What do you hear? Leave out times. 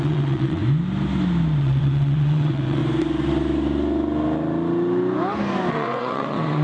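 TVR Tuscan Mk1's straight-six through a decatted Carbon Can exhaust, loud.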